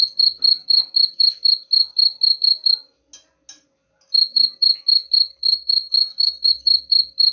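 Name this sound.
cricket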